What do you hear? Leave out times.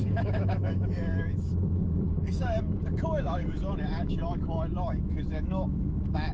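Turbocharged five-cylinder Ford Focus ST engine heard from inside the cabin, accelerating hard through the gears.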